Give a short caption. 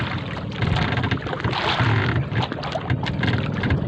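Small outrigger fishing boat under way: a steady low engine drone, with water rushing and splashing along the hull and wind on the microphone.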